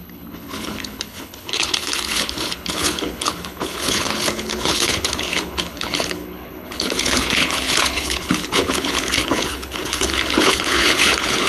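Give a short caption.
Brown kraft packing paper crumpling and rustling as hands pull it out of a cardboard shipping box.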